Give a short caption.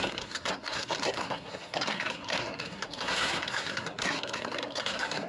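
Pocket bike's small petrol engine being pull-started over and over, the recoil starter cord rasping and rattling with each pull, without the engine settling into a steady run.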